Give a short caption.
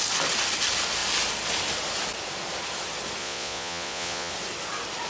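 Plastic bag crinkling and cloth rustling as clothes are packed into a duffel bag, over a steady hiss of heavy rain.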